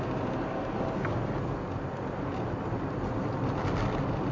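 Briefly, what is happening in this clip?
Car engine and tyre noise while driving on city streets, continuous.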